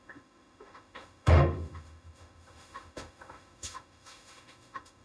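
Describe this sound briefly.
Metal engine parts being handled on a steel cart.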